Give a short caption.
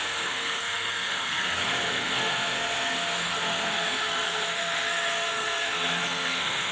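Corded electric drill boring two holes into a wall.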